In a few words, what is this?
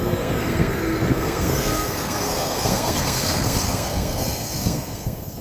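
vehicle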